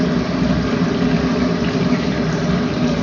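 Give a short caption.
Waterfall bathroom sink faucet running steadily, its open sheet of water splashing into the sink basin.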